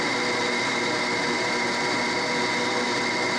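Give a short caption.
Rockwell drill press running steadily at about 800 rpm, its motor and spindle drive giving an even mechanical hum with several steady tones.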